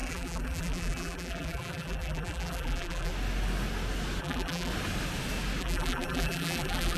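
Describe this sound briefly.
Busy city road traffic passing.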